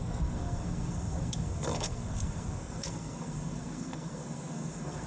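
A few light, scattered clicks and taps from a bolt and hands working at the AC compressor's mounting, over a steady low rumble.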